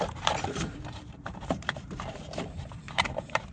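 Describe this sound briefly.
Irregular light plastic clicks and scrapes as fingers press on and work at the latch of a plastic relay-box cover in a Nissan Versa's engine bay, releasing it.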